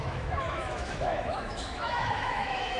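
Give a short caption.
Basketball dribbled on a hardwood gym court during live play, mixed with the voices of players and spectators echoing in the large hall.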